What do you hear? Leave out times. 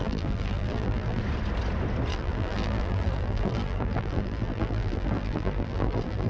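Safari vehicle driving on a track: a steady low engine and road rumble with scattered knocks, and wind buffeting the camera microphone.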